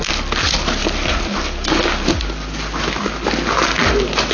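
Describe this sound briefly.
Plastic bubble wrap crinkling and crackling as it is pulled off a large framed plaque and bunched up by hand, in irregular sharp rustles.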